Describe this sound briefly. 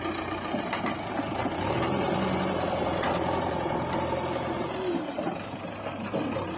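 JCB backhoe loader's diesel engine running steadily as its front loader arm works, with a few sharp knocks.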